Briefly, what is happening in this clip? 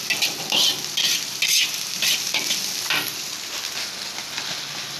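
Chicken, onion, chilli and garlic sizzling in a large black wok on a gas burner.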